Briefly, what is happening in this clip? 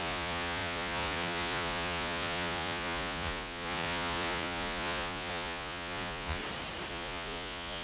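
Steady loud rushing noise like static hiss.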